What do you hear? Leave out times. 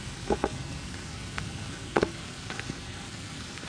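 Steady rain falling at night.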